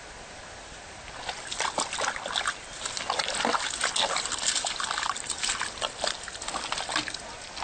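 Bare feet squelching and splashing through wet mud and shallow puddles, an irregular run of wet steps that begins about a second in and is loudest about three and a half seconds in, as they pass close by.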